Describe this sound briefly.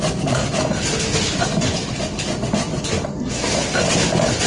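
A zucchini being grated by hand over a glass bowl: a run of irregular rasping strokes with small clicks of metal on glass.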